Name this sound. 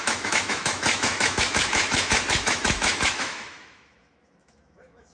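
rifle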